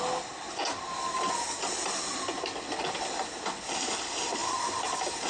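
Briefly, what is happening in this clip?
A car engine running.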